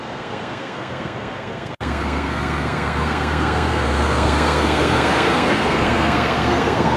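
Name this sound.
traffic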